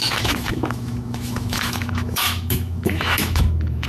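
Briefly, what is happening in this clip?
Handling noise from a phone camera being moved about: scattered light clicks and knocks, about a dozen, over a faint steady hum.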